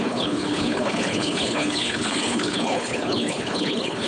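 Small birds chirping repeatedly in short high calls, over a steady low hum.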